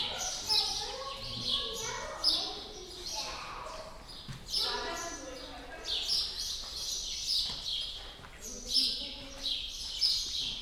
L-Mnajdra temple, Malta - sparrows under tent
L-Mnajdra temple, Malta, the place is covered by a big tent, which protects not only the temple against erosion, but also gives shelter to many sparrows.
(SD702, DPA4060)